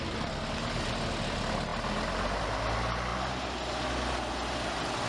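Engine of a vintage heavy truck running as the truck drives slowly past. Its low, steady note grows stronger in the middle as the truck comes closest.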